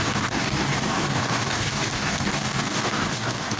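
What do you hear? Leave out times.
Army stew (budae jjigae) simmering in a shallow pan: a steady bubbling, crackling hiss dotted with small pops.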